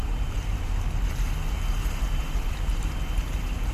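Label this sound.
container ship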